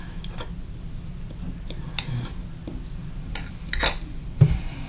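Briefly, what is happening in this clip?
Metal spoon scraping through cornstarch in a glass measuring cup and clicking against the glass.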